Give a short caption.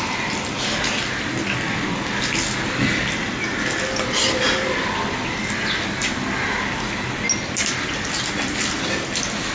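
Eating by hand: wet squishing of fingers mixing rice with curry on plates, with chewing and lip smacks and many short, scattered clicks.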